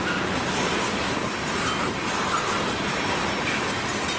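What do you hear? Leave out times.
A long freight train of covered hopper cars rolling past: a steady rumble of steel wheels on the rails, with scattered clicks from the wheels and car couplings.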